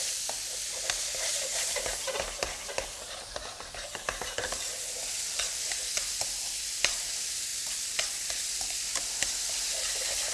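Sliced red onion and ginger frying in oil on high heat in a large fry pan: a steady sizzle as the onions start to brown. Through it come scattered sharp clicks and scrapes of tongs stirring them against the pan.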